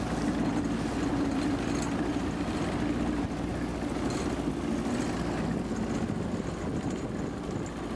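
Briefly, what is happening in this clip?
Boston Whaler's engine running steadily at low speed, an even drone.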